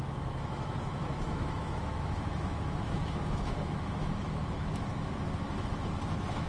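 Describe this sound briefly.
MAN NG 313 articulated bus heard from inside on the move.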